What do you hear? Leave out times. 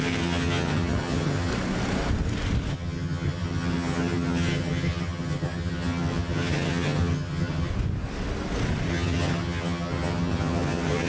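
A steady low rumble.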